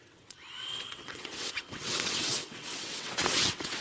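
Nylon tent fabric and sleeping gear rustling and crinkling as they are handled and spread out, in several bursts with the loudest near the middle and about three quarters of the way through. A faint thin high whistle rises in about half a second in and then holds steady.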